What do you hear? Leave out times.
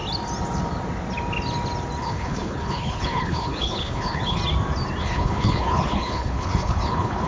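Birds chirping over the steady whine of a distant twin-engine jet airliner's engines spooling up for take-off, the whine slowly rising in pitch above a low rumble.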